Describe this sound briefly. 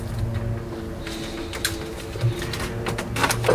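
Metal intake parts and fasteners clinking and knocking as they are handled and fitted in a diesel engine bay.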